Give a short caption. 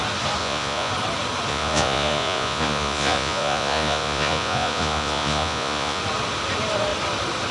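A moving train heard from aboard: a steady rumble of wheels running on the rails, with voices faintly in the background.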